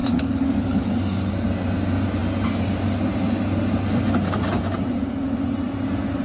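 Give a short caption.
Hyundai 215L crawler excavator's diesel engine running steadily as it digs and dumps heavy mud soil, with a few light knocks scattered through.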